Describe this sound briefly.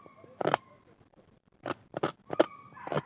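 Small knife chopping onion on a steel plate.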